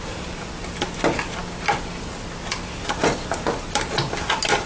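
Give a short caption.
Needle-nose pliers clicking and scraping against a tightly crimped wire connector and the plastic parts of a filmstrip viewer's case, in irregular small clicks and taps.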